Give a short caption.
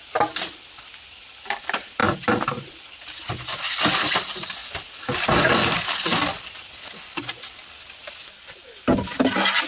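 Bamboo poles being handled during frame building: scattered hollow knocks and taps.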